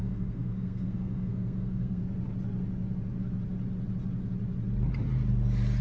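Car engine running, heard from inside the cabin as a steady low hum over road rumble. It grows louder about four and a half seconds in as the car pulls away.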